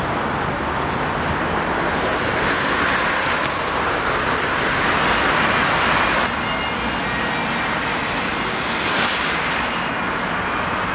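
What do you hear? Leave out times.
Steady city road traffic noise from cars driving past on a wide boulevard.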